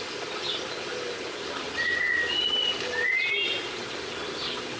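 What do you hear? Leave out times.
Small songbirds calling.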